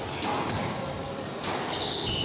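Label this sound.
squash ball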